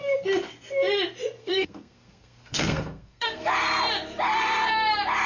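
Human voices whimpering in short rising-and-falling cries, a sharp thump just before two and a half seconds in, then long, loud screams held on one pitch.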